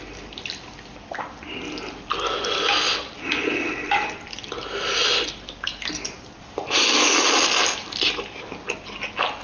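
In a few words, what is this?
slurping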